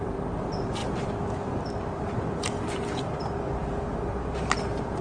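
Jelly slime made with instant snow powder being squeezed and stretched by hand, giving a few scattered sharp pops and crackles, the loudest a little before five seconds in, over a steady hiss and faint hum.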